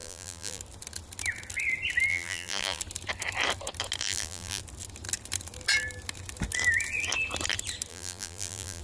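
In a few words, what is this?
bird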